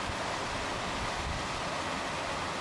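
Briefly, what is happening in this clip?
A cascading mountain waterfall rushing steadily down rock ledges, an even, unbroken roar of falling water.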